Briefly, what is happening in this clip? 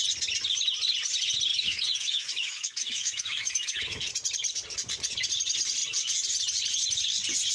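A flock of budgerigars chattering without pause, a dense mass of high chirps and warbles from many birds at once.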